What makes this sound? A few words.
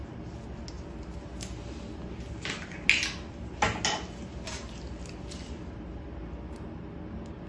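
nail drill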